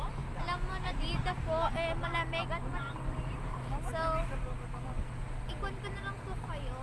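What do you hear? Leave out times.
Voices chattering inside a moving vehicle over the steady low hum of its engine and the road.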